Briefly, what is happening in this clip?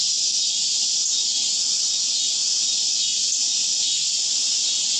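Evening insect chorus at dusk.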